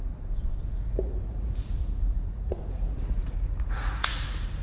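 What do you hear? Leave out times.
Marker pen writing on a whiteboard: short scratchy strokes and light taps as numbers are written.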